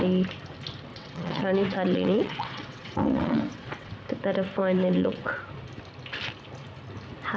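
A woman's voice speaking in short phrases with pauses between them, over faint steady background noise.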